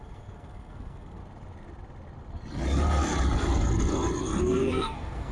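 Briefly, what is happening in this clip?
Small motorcycle engine idling quietly while stopped.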